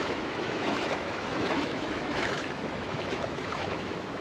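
Shallow surf washing and sloshing around a wading angler, with wind buffeting the microphone.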